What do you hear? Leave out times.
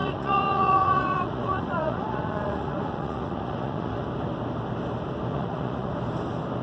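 Steady road and tyre noise inside a moving car's cabin on the highway.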